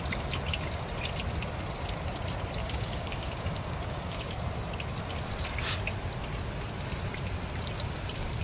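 Onions frying in hot oil in a clay handi: a steady sizzle with many small crackles, over a low steady rumble.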